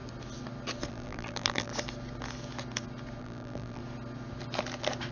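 Trading cards and a foil card-pack wrapper being handled on a table: scattered faint crinkles and light taps, a cluster about one and a half seconds in and another near the end, over a steady low hum.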